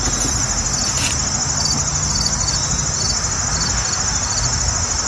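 Insects trilling outdoors: a steady, high-pitched, finely pulsing chorus that goes on without a break.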